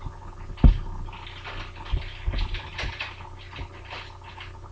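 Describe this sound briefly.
Computer mouse clicks at irregular intervals over a steady low electrical hum.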